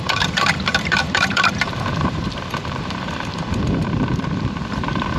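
A metal spoon clinking and scraping against a tin can as melted paraffin wax and olive oil are stirred, a quick run of clicks over the first two seconds or so. Underneath, the spirit stove and its simmering water bath give a steady hiss.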